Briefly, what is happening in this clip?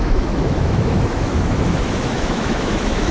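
River rapids rushing and foaming past the rocks of a stone breakwater.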